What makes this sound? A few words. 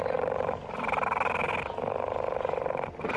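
animal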